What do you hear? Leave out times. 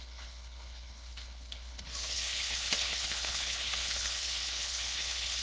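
Filefish pieces frying in oil in a nonstick pan, a faint sizzle muffled under a glass lid.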